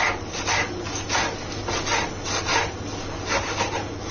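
Freshly washed salad greens crunching and rustling on a cutting board as they are worked by hand, in short irregular scratchy strokes.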